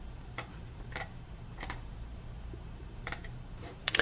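Four faint computer mouse clicks, spaced irregularly, over a low steady room hum.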